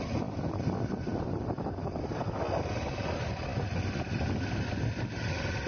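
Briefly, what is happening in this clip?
Honda XR250 Tornado's single-cylinder four-stroke engine running steadily as the dirt bike rides along a gravel trail.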